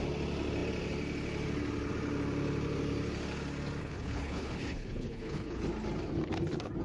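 Farmtrac 35 diesel tractor engine running close to the microphone, loud and steady, while the phone recording it tumbles into loose soil. A few knocks come about six and a half seconds in.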